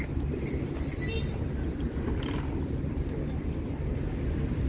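City street traffic noise: a steady low rumble of passing cars.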